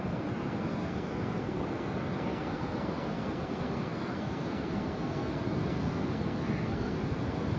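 Ocean surf breaking in a steady, continuous rush along a wide sandy beach, with wind buffeting the microphone.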